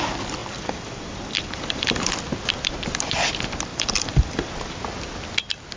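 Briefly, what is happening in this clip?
A hooked northern pike thrashing at the surface beside the boat.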